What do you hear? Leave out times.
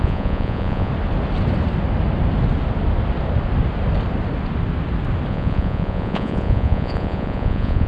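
Steady rushing noise of wind on the microphone mixed with moving water, strongest in the low end.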